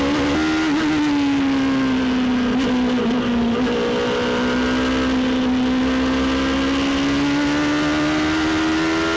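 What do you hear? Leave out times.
Radical SR3's motorcycle-derived four-cylinder engine heard onboard, its pitch rising and falling gently at part throttle.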